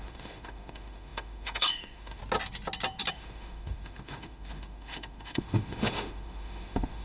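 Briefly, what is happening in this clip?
Handling noises of a thin reversing-camera cable being fed and pulled through plastic trim under a van seat bench: scattered clicks, rustles and light knocks.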